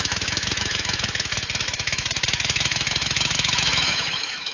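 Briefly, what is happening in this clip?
Home-built three-cylinder compressed-air engine running under load, a rapid chuffing of exhausting air with a strong hiss.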